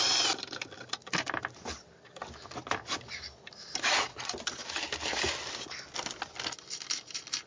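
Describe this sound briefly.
Hand-held power drill running in bursts on a CNC router frame.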